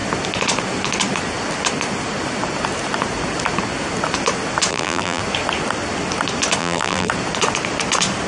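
Irregular light clicks and taps, some single and some in quick clusters of two or three.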